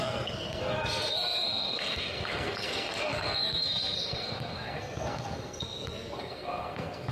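Basketball game in a gym: the ball bouncing on the hardwood court, players' voices calling out, and a couple of short high squeaks, all echoing in the large hall.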